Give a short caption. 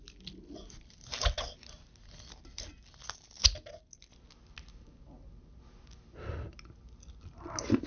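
Close-miked eating sounds of a person chewing mouthfuls of pork kimchi stew and rice: wet chewing with crunchy bites and irregular sharp clicks.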